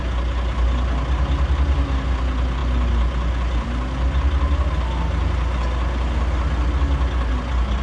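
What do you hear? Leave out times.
Heavy diesel engines of a wheel loader and a dump truck running with a steady low rumble. One engine revs up and down again and again as snow is scooped and dumped into the truck.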